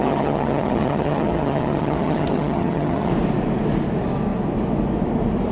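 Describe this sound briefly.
New York City Subway L train departing. Its electric propulsion whine rises in pitch as it accelerates out of the station, under a steady rumble of wheels on rail.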